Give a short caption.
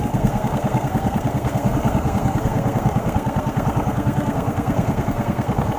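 Small petrol boat engine running steadily at trolling speed with a fast, even pulse.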